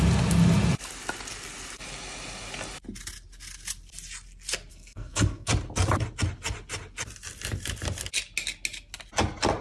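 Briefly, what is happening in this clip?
Kitchen cooking sounds.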